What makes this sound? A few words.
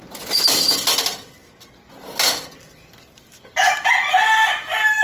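rooster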